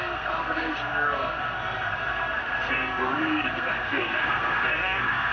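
Television broadcast of an NFL game heard through a TV speaker: a commentator's voice over steady stadium crowd noise.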